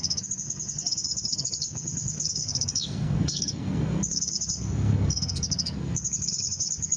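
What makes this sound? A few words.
sunbird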